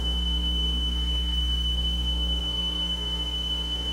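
Steady 3,000 Hz test tone played from an RCA wow-and-flutter test cartridge in an Akai 8-track deck, used to check the deck's tape speed, over a low electrical hum.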